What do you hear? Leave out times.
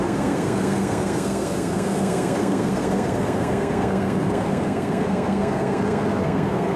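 E5-series Shinkansen train, with coupled E6-series cars, departing and gathering speed as its cars roll past: a steady rolling rumble with a low hum underneath.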